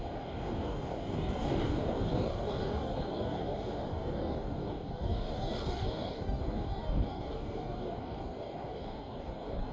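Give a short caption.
Ocean surf washing and foaming against a rock ledge, with wind buffeting the microphone.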